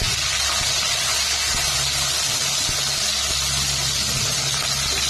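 Snail meat sizzling steadily in hot oil in an aluminium karahi, with a few light spatula strokes against the pan and a steady low hum underneath.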